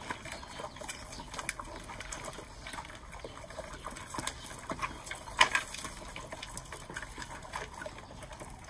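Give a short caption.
Several boerboel-mix puppies eating dry kibble from a metal dish: continuous chewing and crunching, a steady patter of many small clicks.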